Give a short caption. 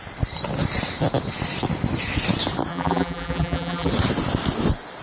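Hands handling a taut inflatable vinyl boat: irregular rubbing, crackling and clicking of the vinyl.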